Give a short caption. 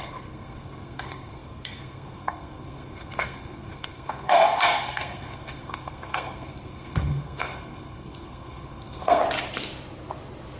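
Irregular clicks and knocks of a Makita DUX60 power head's plastic housing and a screwdriver being handled as the casing is taken apart, a few knocks louder than the rest.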